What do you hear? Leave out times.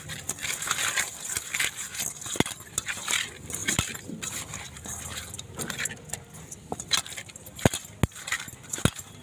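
Raw katla fish pieces being rubbed by hand with turmeric powder in a steel bowl.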